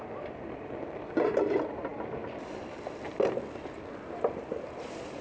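A few sharp knocks and clinks of cookware being handled, a small cluster early and the loudest single knock about midway, over a steady background hiss.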